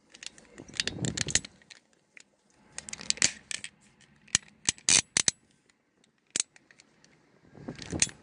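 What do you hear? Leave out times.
Scattered clicks, rubs and bumps of a hand-held camera being handled, over low road-traffic noise.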